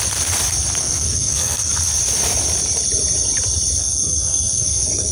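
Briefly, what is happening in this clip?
Steady chorus of night insects, a high shrill hum that never lets up.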